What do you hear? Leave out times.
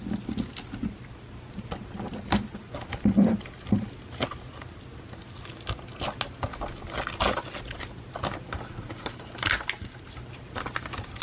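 Plastic shrink wrap being picked at, torn and peeled off a Blu-ray case: scattered sharp crackles and small tears.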